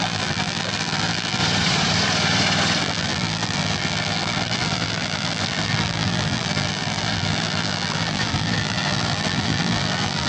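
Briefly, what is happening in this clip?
Small engine of a walk-behind rice transplanter running steadily as the machine plants, growing fainter as it moves away.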